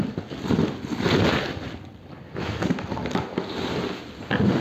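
Clear plastic stretch film crinkling and rustling as it is pulled off a cardboard box, in irregular bursts with a few sharp crackles.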